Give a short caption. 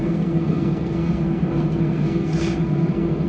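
Airbus A320 cabin noise while taxiing: a steady hum from the engines at idle and the cabin air, with two constant tones and a low rumble, and a few faint clicks.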